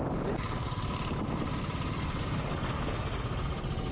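Motorcycle engine running steadily on the move, a loud, even sound with no breaks.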